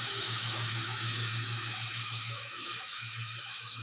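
Potato pieces sizzling in oil and masala in a steel pot on a gas stove, being fried: a steady hiss, with a steady low hum underneath.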